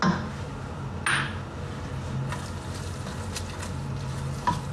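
Silicone spatula knocking sharply against a stainless steel pot twice, about a second apart, then stirring thick quinoa with a couple of lighter taps on the pot, over a steady low hum.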